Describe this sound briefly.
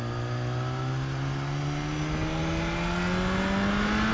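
BMW S1000RR's inline-four engine heard through a lapel mic inside the rider's helmet, with a rush of wind noise under it. The engine note holds steady.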